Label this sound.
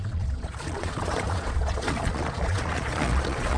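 water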